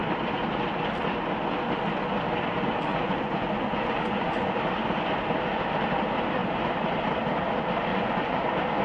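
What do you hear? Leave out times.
Narrow-gauge steam train working along the line, heard from a distance as a steady rushing mix of locomotive exhaust and rolling carriages.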